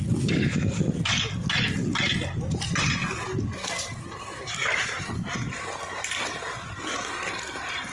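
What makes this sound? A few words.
footsteps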